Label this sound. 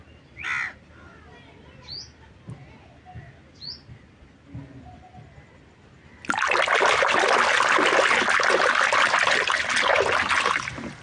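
water splashing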